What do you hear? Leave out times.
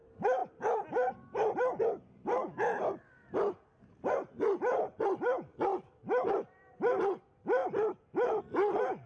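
A pack of basset hounds barking and baying, several dogs at once, in a loud rapid chorus with only brief gaps.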